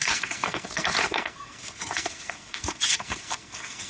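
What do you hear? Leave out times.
Irregular crackling and rustling.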